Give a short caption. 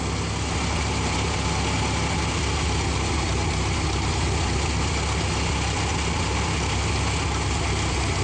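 Antique belt-driven corn sheller running, powered by a tractor engine over a flat belt.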